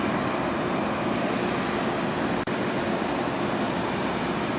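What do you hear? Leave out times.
Twin rear-mounted turbofan engines of a regional jet at takeoff power, a steady rushing jet noise as the plane lifts off and climbs away.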